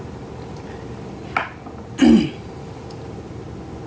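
A sharp click, then about two-thirds of a second later a short vocal sound from a person, brief and falling in pitch, like a throat clear, over a low steady room hum.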